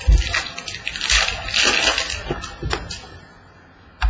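Crinkling and rustling of a trading-card pack wrapper and cards being handled, in a run of quick bursts, with a light knock near the end.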